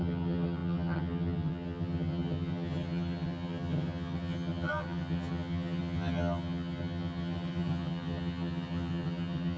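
Loud, steady low rumble with a faint high whine running throughout, with two short vocal sounds about halfway through.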